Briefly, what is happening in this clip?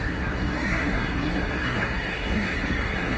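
Birds calling in a dawn chorus.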